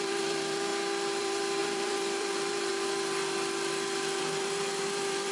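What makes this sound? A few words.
cordless drill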